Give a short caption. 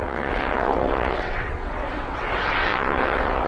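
Small model gas-turbine jet engine of a CARF Mephisto RC sport jet running in flight, a continuous jet rush that swells and eases as the model moves about.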